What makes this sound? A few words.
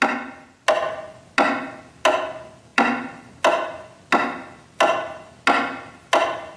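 clock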